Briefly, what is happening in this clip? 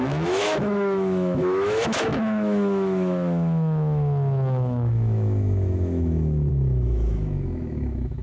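Ford Focus ST exhaust with a Borla Pro XS muffler, heard at the tailpipe.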